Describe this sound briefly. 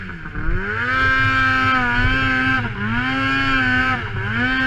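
2013 Polaris Pro RMK snowmobile's two-stroke engine ridden through deep snow.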